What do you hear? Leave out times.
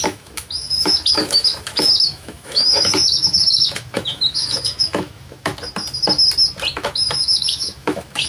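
Baby chickens peeping: a busy run of short high-pitched peeps from several chicks, in spells broken by brief pauses. Scattered sharp taps sound through it.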